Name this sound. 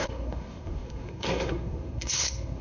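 spray can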